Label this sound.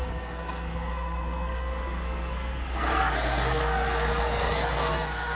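truck engine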